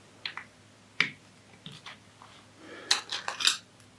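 Plastic LEGO bricks clicking and clattering as they are handled: a few separate sharp clicks, then a quick run of clicks near the end.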